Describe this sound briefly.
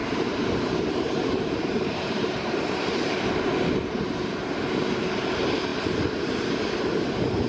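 Airbus A330neo's Rolls-Royce Trent 7000 turbofan engines running as the airliner taxis and turns on the runway.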